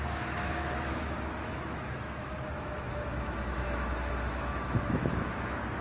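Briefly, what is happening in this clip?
Outdoor ambience: a steady rumble of road traffic.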